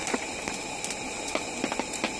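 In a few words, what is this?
campfire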